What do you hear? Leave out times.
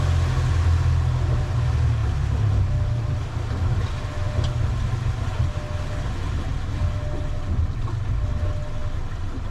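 Outboard-powered Yamaha FAST26ex pleasure boat under way: a steady, loud low engine drone mixed with wind and water rush. A faint short tone repeats at a regular pace throughout.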